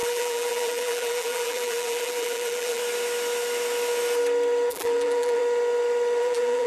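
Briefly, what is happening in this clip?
Metal lathe running with a steady hum while its tool turns the outside diameter of a small brass crosshead held in a collet, with a light cutting hiss.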